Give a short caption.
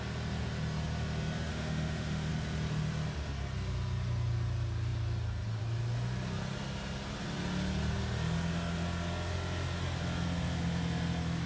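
Can-Am Maverick Trail 1000's Rotax V-twin engine and drivetrain running under way, heard from inside the enclosed full cab. The engine pitch rises and falls a few times as the throttle and speed change.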